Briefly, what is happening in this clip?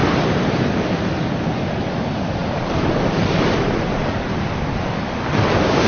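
Ocean surf: a steady rush of waves breaking, swelling in several surges.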